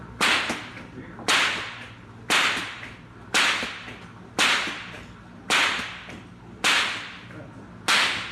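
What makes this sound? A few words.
whip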